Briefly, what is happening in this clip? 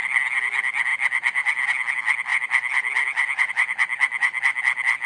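Night chorus of frogs.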